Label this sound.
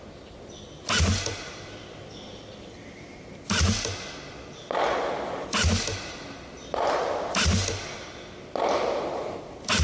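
gunshot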